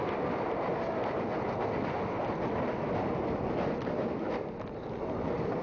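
Roller coaster train running fast on its steel track: a loud, steady rumble and rattle of wheels on the rails, easing briefly about five seconds in.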